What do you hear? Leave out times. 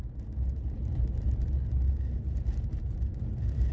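Steady low rumble of a car driving at about 35 mph on a snow-covered highway, heard inside the cabin: road, tyre and engine noise.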